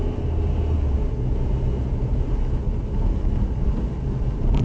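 Car cabin noise picked up by a dash camera while driving at low speed: a steady low engine and road rumble, with one short sharp knock near the end.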